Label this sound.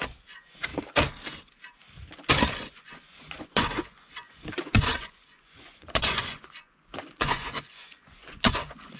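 knocking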